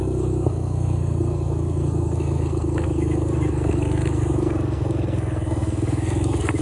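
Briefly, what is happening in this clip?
Honda TRX250EX quad's single-cylinder four-stroke engine running under way.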